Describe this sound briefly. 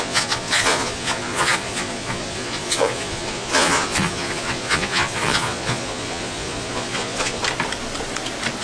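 Kitchen scissors snipping through a steamed crab's shell, with scattered clicks and knocks as pieces of shell and crab legs are handled and packed into a paper box.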